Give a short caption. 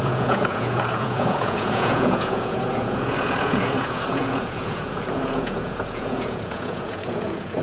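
Land Rover Series 2a short-wheelbase's 2.25-litre four-cylinder petrol engine running at low revs, its note rising and falling, heard from inside the cab. Frequent rattles and knocks from the body as it crawls over rough ground.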